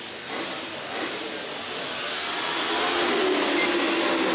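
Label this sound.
motorcycle racing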